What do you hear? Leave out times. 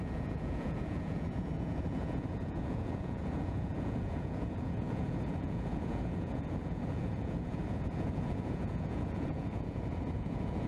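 Helicopter engine and rotor noise heard from inside the cabin: a loud, steady drone with a faint steady whine above it.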